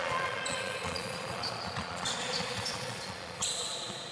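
Indoor futsal play on a sports-hall court: sneakers squeaking on the floor in short high squeals, the ball thudding off feet and floor, with one sharp knock about three and a half seconds in. Players' voices carry in the hall's echo.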